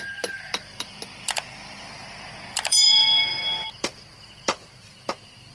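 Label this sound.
twigs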